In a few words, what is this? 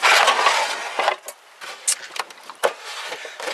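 saucepan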